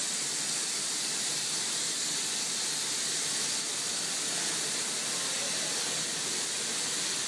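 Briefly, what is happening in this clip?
Steady, loud hissing rush of a rubber extrusion and vulcanization production line running, with no breaks or changes.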